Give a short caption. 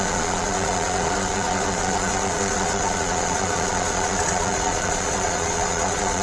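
Large metal lathe running steadily: an even motor-and-drive hum carrying several constant tones and a high whine.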